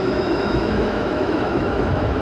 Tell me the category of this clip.
Sound effects > Vehicles